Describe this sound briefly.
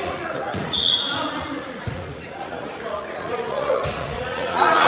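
Volleyballs being hit and bouncing on a hardwood gym floor: scattered thuds that echo in the large hall, mixed with players' shouts and chatter.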